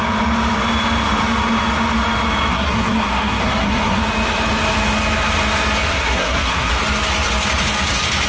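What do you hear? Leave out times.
Union Pacific freight train passing close by.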